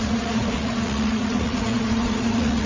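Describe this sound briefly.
Self-propelled forage harvester running as it cuts and chops tall standing crop, a steady machine drone with a constant hum-like tone, alongside the truck that is catching the chop.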